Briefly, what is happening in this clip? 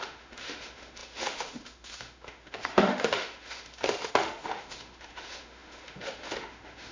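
Cardboard trading-card boxes and wrapped packs being handled and opened by hand.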